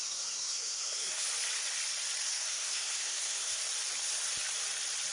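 Turmeric-and-salt-coated pieces of katla fish sizzling in hot oil in a kadai, a loud, steady frying hiss just after the fish goes into the oil.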